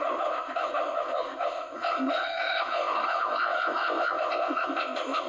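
Siamangs calling in their territorial chorus: a rapid run of short hooting notes, about six or seven a second, from more than one animal over a lower pulsing boom, with one longer rising-and-falling note about two and a half seconds in.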